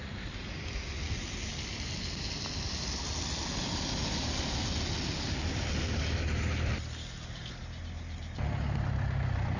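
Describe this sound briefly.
A car passing.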